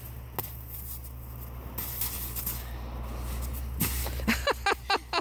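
A person's voice in a quick run of about five short, high cries near the end, over a low steady rumble, with one sharp knock about half a second in.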